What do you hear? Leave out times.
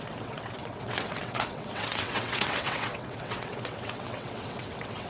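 Coconut milk simmering in a pot, a steady bubbling hiss, while dried taro leaves are tipped in from a plastic bag.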